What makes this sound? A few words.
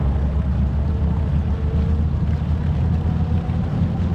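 outboard engine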